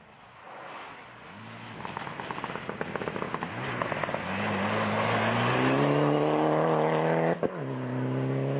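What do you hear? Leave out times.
Rally cars driven flat out on a special stage, one after another.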